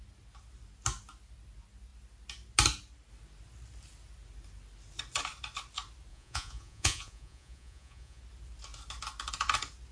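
Sharp mechanical clicks from working the controls of a metal-cased military pocket signal lamp: its push-button switch, sliding lock and coloured-filter levers. The clicks come singly, with the loudest about two and a half seconds in and a quick rattle of clicks near the end.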